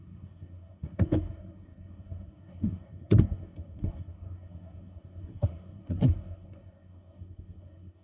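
About six separate, irregularly spaced knocks and clicks from a computer keyboard and mouse close to the microphone, the loudest about a second and a half, three and six seconds in, over a faint low steady hum.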